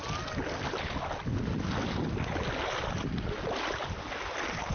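Wind buffeting the microphone, with water sloshing and splashing around the legs of someone wading through shallow sea water.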